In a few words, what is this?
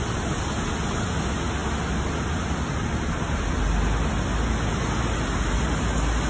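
bus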